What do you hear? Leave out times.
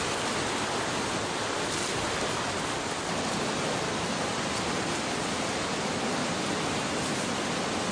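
Steady rush of fast-flowing water, an even unbroken noise at a constant level, with a couple of faint crackles from footsteps in dry leaves.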